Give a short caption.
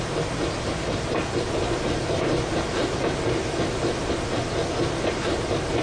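Large-scale model Shay geared locomotive and its train running over track: a steady running rumble with frequent irregular clicks from the wheels on the rails.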